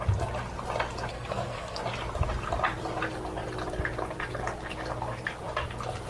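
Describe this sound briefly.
A pit bull mix chewing and licking a piece of raw pork skin: wet, irregular smacking and crackling chews.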